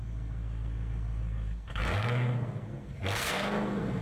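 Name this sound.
car exhaust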